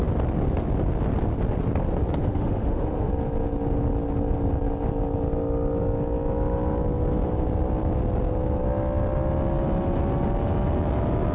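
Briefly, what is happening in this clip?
Yamaha R1 sport bike's inline-four engine pulling along at highway speed. The engine pitch climbs slowly and falls away suddenly several times.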